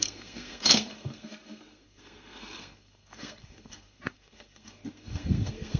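Close handling noises: a sharp click about half a second in, then light ticks and rubbing, and a low rumble near the end.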